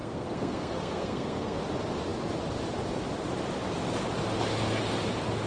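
A rushing noise like surf that fades in and keeps swelling slowly. A low steady drone joins about four seconds in.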